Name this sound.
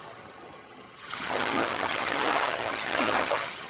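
waves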